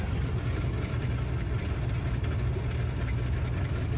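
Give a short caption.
Sesame threshing harvester running steadily, with engine and threshing machinery noise.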